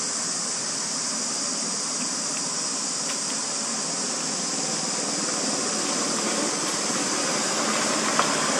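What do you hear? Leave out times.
Steady high-pitched insect chorus.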